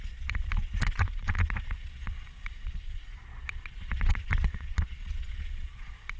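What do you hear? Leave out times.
Camera rattling loudly in its mount as a mountain bike runs fast down a rough trail: a constant, irregular rapid clicking over a steady low rumble of riding noise.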